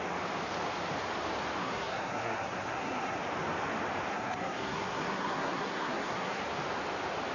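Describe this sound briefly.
Steady rushing of a shallow, rocky creek flowing over stones.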